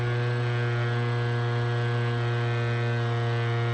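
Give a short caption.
Electric motors and propellers of a camera drone heard from its onboard camera: a steady, loud whine at one pitch, as at constant throttle.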